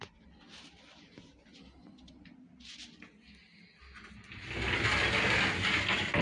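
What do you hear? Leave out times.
Wooden wardrobe being handled.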